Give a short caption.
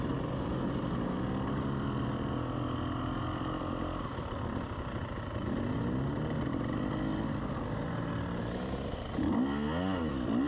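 Dirt bike engines running at low speed, the revs rising and falling with the throttle.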